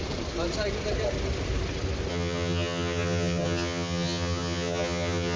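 Car engines idling: a steady low rumble with a faint steady hum above it, and brief snatches of distant voices.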